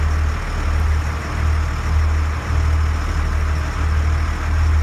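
Fishing boat's engine running steadily under way, a loud low drone that swells and fades a little, with the hiss of churning wake and wind.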